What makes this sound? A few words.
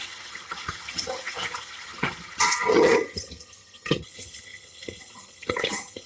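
frying food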